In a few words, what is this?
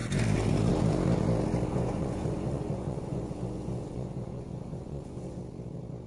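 lawn mower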